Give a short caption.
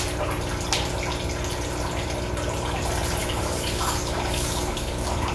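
Water running and trickling as freshly harvested baby brine shrimp (Artemia) are rinsed in a fine-mesh fry net, with scattered drips and small knocks. A steady low hum runs underneath.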